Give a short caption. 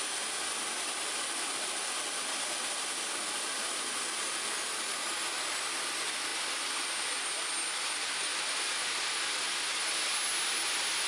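AMT gas turbine jet engine of about 45 lb thrust running loudly, a rushing hiss with a high-pitched whine on top.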